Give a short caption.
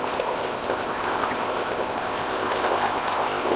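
Water rippling: a continuous wash of many small splashes that swells and eases a little in level.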